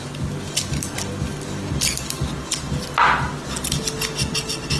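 Dry onion skin crackling faintly in small snaps as it is peeled off by hand, with one sharper knock about three seconds in.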